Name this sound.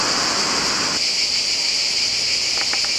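cicadas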